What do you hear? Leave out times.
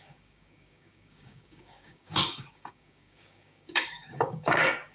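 Kitchen knife cutting a peeled kiwi on a wooden cutting board.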